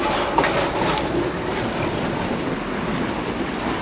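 Articulated electric tram rolling past close by and moving off, its steel wheels rumbling on the rails with a few clicks about half a second in.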